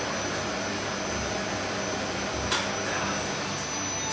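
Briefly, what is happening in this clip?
Bubble Tram gondolas running along their rooftop rail.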